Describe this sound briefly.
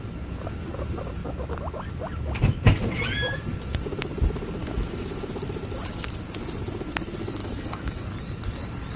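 Guinea pigs nibbling and chewing grass and basil leaves: fine, quick crackly munching clicks.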